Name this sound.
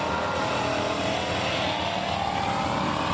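car engine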